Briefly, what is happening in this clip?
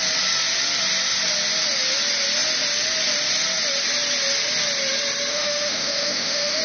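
Rotary sander with a 36-grit disc running at about 5,000 rpm, stripping old paint and body filler down to bare sheet metal. A steady whine over a loud hiss, its pitch dipping slightly now and then as the disc is pressed and worked back and forth.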